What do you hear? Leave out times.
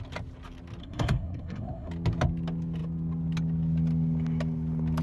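Plastic retaining clips of a 2015 Toyota Camry's radio and climate-control bezel snapping loose as the unit is pulled forward out of the dash: a few sharp clicks.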